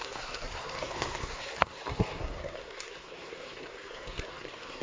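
Shallow rocky creek water running steadily over stones, with one sharp click a little under two seconds in.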